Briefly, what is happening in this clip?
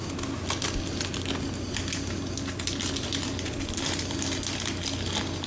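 A small clear plastic bag crinkling and crackling in the fingers as it is worked open.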